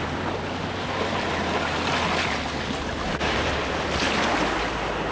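Small ocean waves washing over rocks and up the sand, the surf rushing and fizzing as the foam spreads, swelling a couple of times as each wave comes in.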